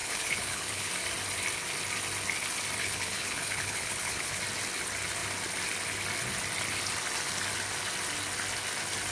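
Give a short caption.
Korameenu (snakehead murrel) fish steaks shallow-frying in hot oil in a nonstick pan: a steady sizzling hiss.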